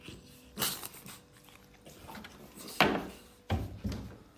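Handling noise: a few sharp knocks and clatters, the loudest about three seconds in, with two duller bumps soon after.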